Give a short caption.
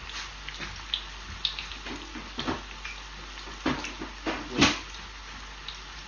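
Steady sizzle of food frying in oil on the stove, with a few scattered clinks and knocks.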